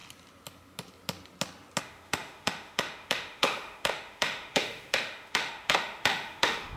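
A hammer striking a fastener into a tree trunk, about twenty even blows at roughly three a second, getting louder as they go. A low rumble comes in near the end.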